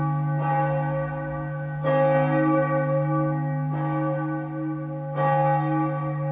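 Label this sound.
bell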